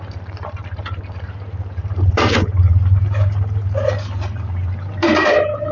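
A spatula stirring simmering curry gravy in a steel kadai, with a sharp clank about two and a half seconds in; about five seconds in a steel plate is set on the pan as a lid with a ringing clang. A low steady hum runs underneath.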